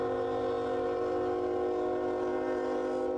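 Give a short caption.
A diesel locomotive running past with a steady low engine rumble.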